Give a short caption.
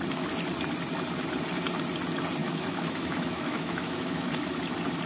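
Red chili-tomato sambal sauce simmering in a steel wok, a steady bubbling.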